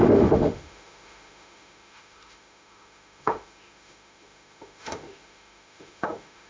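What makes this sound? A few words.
wooden boards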